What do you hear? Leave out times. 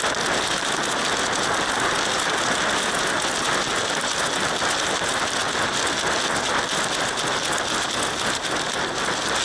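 Steady, crackling rush of wind buffeting the microphone of a kite-borne camera.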